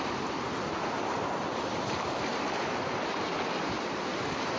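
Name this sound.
ocean waves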